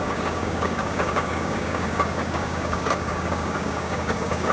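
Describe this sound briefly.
Miniature ride-on train running steadily along its track: a constant engine drone with scattered clicks and clacks from the wheels and cars.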